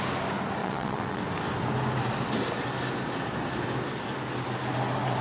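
A 2015 Hyundai Sonata's 2.4-litre four-cylinder engine idling: a steady low hum that comes in about one and a half seconds in and grows stronger near the end, over a steady background hiss.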